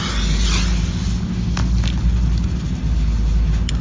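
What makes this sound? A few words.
firecracker fuse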